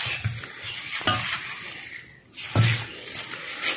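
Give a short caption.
Raw chicken wings being dropped into a stainless steel bowl: irregular soft, wet thuds and a few sharp clinks against the metal, over a steady hiss.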